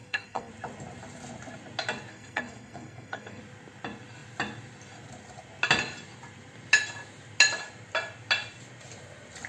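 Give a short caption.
A wooden spatula knocking and scraping on a ceramic plate and the rim of a nonstick saucepan as chopped vegetables are pushed into chicken stock and stirred. The knocks are irregular.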